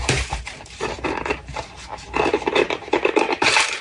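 Plastic packaging crinkling and rustling as a piece of costume jewelry is handled and worked out of its wrapping, in light, irregular crackles.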